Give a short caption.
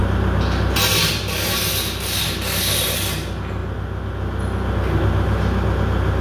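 Steady low engine hum under short bursts of a cordless impact wrench rattling and metal clanking, as engine blocks are unbolted from engine stands and set into a tractor's loader bucket.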